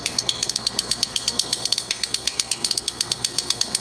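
A pair of spoons played as a percussion instrument, clacked back to back against the knee and hand in a fast, steady rhythm of sharp clicks.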